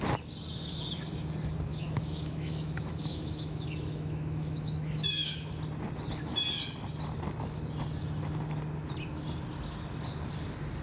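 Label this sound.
airplane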